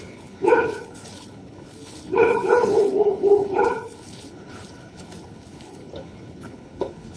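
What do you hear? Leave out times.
Dog barking.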